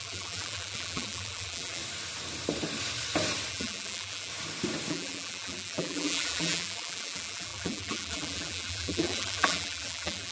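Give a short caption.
Chopped onions, tomatoes and green chillies sizzling steadily in hot oil in a metal kadhai, while a wooden spatula stirs them and scrapes and knocks irregularly against the pan.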